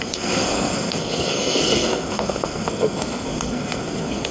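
Two sharp clicks in quick succession, then faint scattered ticks and rustles from hands handling the camera desk lamp as it is switched on.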